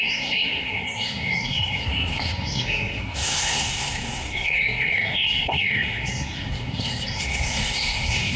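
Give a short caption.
Birds chirping outdoors, many short repeated calls overlapping throughout.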